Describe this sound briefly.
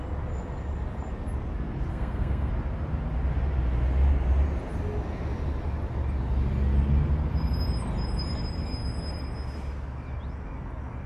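Low rumble of street traffic with broad background noise.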